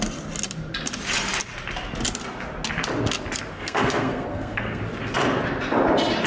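Sliding score markers on a wall-mounted snooker scoreboard being pushed along their metal rails: a run of sharp clicks and knocks mixed with scraping rustles.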